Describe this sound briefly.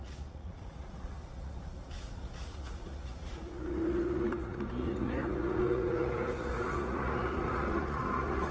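Vintage 1920s subway train of BMT Standard and D-type Triplex cars running past on the tracks.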